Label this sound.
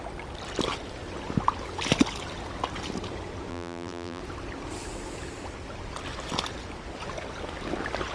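river water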